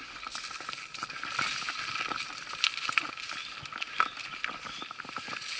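Mountain bike ridden along a narrow dirt singletrack through tall grass: steady tyre and brushing noise, with frequent small clicks and rattles from the bike over the rough ground.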